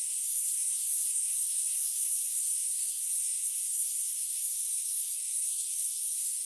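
HVLP spray gun blowing air only, its trigger held at the first detent: a steady hiss of compressed air from the air cap while the line pressure is set at the regulator.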